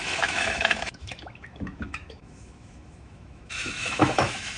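Frozen brussels sprouts tumble out of a plastic bag into a cast-iron skillet for about a second, followed by a few scattered taps. Near the end, an electric pepper grinder starts running.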